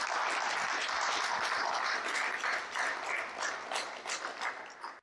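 Audience applauding, the clapping thinning out and growing quieter before it is cut off abruptly about four and a half seconds in.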